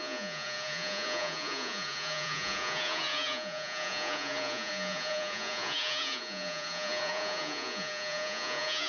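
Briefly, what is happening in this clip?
Eureka Airspeed Exact Pet bagless upright vacuum running on carpet with a steady high whine.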